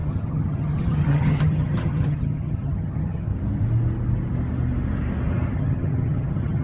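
Car driving on a wet road, heard from inside the cabin: a steady low engine hum under the hiss of tyres on water, briefly louder between about one and two seconds in.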